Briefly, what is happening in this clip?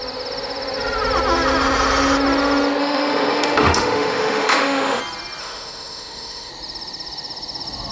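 Night insects chirring steadily in a high, unbroken band.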